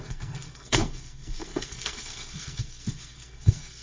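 Hands handling a cardboard trading-card hobby box on a table: a few sharp knocks and taps, one about a second in and more near three and four seconds, with light rubbing of hands over cardboard between them, over a steady low hum.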